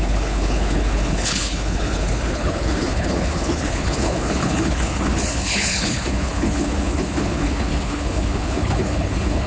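Norfolk Southern diesel-electric freight locomotives passing slowly close by, running with a loud, steady low rumble and hum. Two brief hisses come about one and five seconds in.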